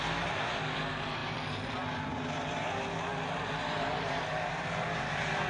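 Dirt-track modified race cars' V8 engines running at speed around a dirt oval: many engines blending into one steady, loud drone.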